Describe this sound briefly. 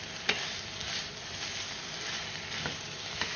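Potato and onion chunks sizzling in a wok with a soy and oyster sauce coating, stirred with a wooden spoon. A steady sizzle runs throughout.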